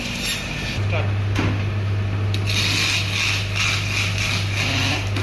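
Handheld electric fish scaler: its motor starts a steady hum about a second in. From about three seconds in, its spinning head scrapes scales off a red snapper in a rapid, even rasp.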